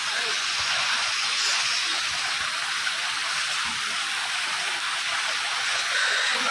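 A steady outdoor hiss of forest background noise, with two soft brief rustles, about one and a half seconds in and about six seconds in.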